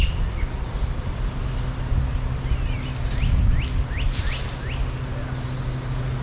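Wind rumbling on the microphone over a steady low hum, with several short chirping bird calls between about two and a half and four and a half seconds in.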